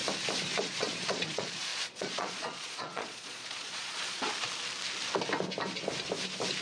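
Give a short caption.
Egg fried rice sizzling in a hot wok.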